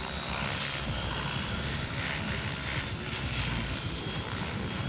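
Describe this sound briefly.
Model aircraft engine noise running steadily, with a thin, slightly wavering high whine over a low rumble.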